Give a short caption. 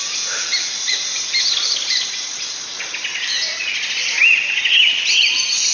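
Forest birds calling.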